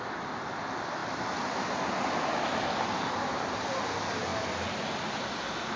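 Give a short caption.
Steady rushing hiss of street traffic on wet pavement, tyres swishing on the rain-soaked road, swelling gently as cars pass.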